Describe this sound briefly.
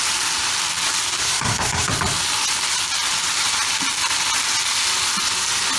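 Minced meat with peppers and tomato paste sizzling in a frying pan as it is stirred with a wooden spoon.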